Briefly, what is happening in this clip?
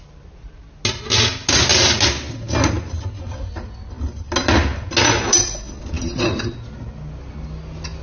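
Metal pipes and thin metal bars clinking and knocking against one another and on a wooden tabletop as they are handled and laid out.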